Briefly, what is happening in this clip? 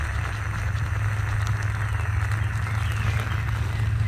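Alcohol stove burning under a lidded titanium pot of water heating toward a boil: a soft steady hiss.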